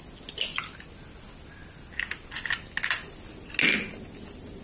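Eggs being tapped against a bowl's rim and cracked open: scattered sharp clicks and light ticks, the loudest crack just under four seconds in.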